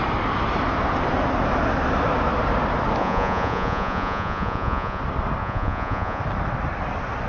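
Outdoor road-traffic noise: a steady rush of passing vehicles that eases off slightly over the last few seconds.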